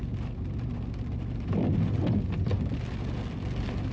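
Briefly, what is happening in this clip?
Steady rain falling on a car.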